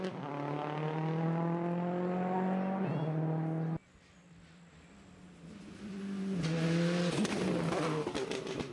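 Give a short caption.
Three rally cars in turn accelerate hard out of a bend, engines climbing in pitch and dropping back at each upshift.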